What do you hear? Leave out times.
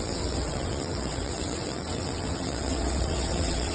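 Steady machinery noise on a compression molding shop floor.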